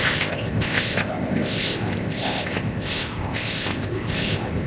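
Short-handled grass broom sweeping a dusty earth lane, stroke after stroke in an even rhythm of swishes a little under a second apart.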